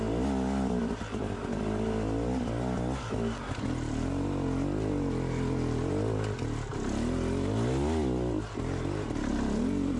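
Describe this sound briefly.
Off-road motorcycle engine running under changing throttle, its pitch rising and falling as it is revved up and eased off, with a few short sharp revs.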